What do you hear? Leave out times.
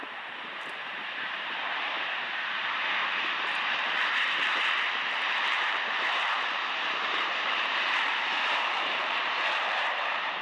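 Air China Airbus A330-300's jet engines at takeoff power during the takeoff roll and lift-off.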